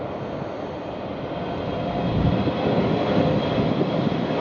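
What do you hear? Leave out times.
Jet engines of a Boeing 777 freighter on final approach: a steady rushing engine noise that grows louder as the plane nears, with a whine that slides down in pitch as it passes.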